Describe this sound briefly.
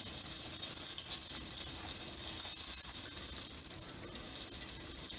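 Flour-and-egg double-dredged trout fillet sizzling steadily in hot oil in a pot.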